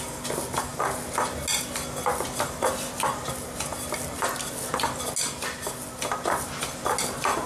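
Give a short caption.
Hands kneading soft, risen yeast dough in a glass bowl.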